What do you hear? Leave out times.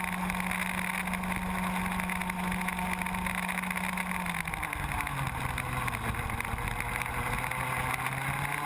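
Baby ROK kart's 60cc two-stroke engine, heard close up from on board, racing at full throttle.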